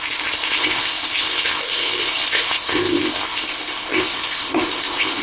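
Meat patties sizzling in hot oil in a wok, with a steel ladle stirring and turning them. The ladle knocks sharply against the wok three times in the second half.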